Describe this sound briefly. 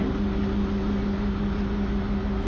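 A vehicle engine running steadily with a low rumble and a constant hum.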